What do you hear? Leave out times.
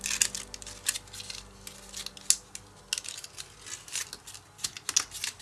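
Stiff white cardstock being handled and fitted together, with irregular sharp crinkles and clicks as paper tabs are pushed into their slots.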